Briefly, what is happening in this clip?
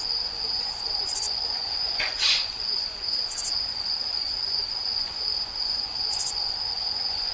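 Steady high-pitched chirring of crickets as night ambience.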